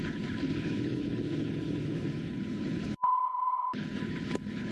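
Sport-bike engines running steadily while riding, cut about three seconds in by a steady censor bleep lasting under a second.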